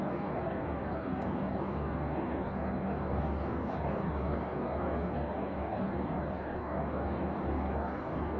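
Steady cabin noise of a jet airliner in cruise: an even rumble and rush of engines and airflow, heard from inside the cabin.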